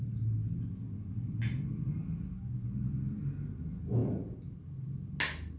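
A steady low rumble with a few faint clicks, and one sharp click shortly before the end.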